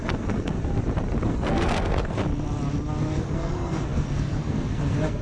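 Steady road and engine noise of a moving vehicle with wind buffeting the microphone in gusts, loudest about one and a half seconds in.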